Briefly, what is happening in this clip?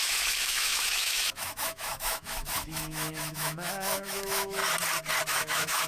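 Diced raw chicken dropped into hot olive oil in a frying pan, sizzling loudly and steadily.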